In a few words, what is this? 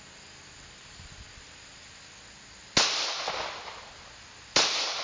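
pistol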